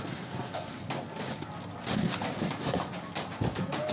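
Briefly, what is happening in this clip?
A pair of rubber-soled running shoes being handled: soft irregular knocks and thumps as the shoes are turned over, set down and bumped together, with light rustling.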